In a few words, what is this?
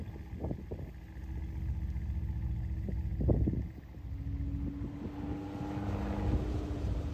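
sports car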